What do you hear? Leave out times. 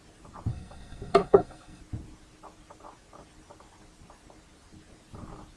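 Scattered faint clicks and knocks over a low steady hum.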